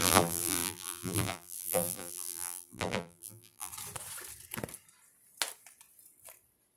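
A black roughneck monitor striking at a thawed mouse held out on feeding tongs: a burst of rustling and scraping at the start as it grabs the prey among the branches and substrate, then scattered knocks and rustles as it handles the mouse, dying away about five seconds in.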